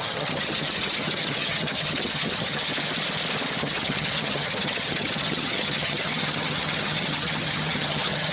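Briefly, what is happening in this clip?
Supercharged nitromethane-fuelled AA/FD dragster engine cackling at idle, loud and steady.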